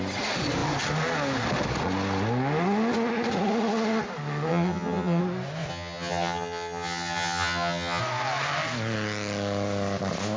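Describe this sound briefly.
Rally car engines revving hard, the pitch climbing and dropping again and again through gear changes and lifts, with several sudden jumps from one car's run to the next.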